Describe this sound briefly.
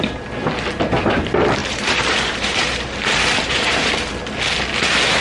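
Clear plastic wrapping crinkling and rustling in bursts as a wrapped tote bag is lifted and turned by hand.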